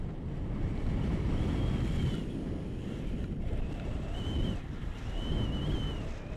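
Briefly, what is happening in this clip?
Wind rushing over an action camera's microphone in flight under a tandem paraglider.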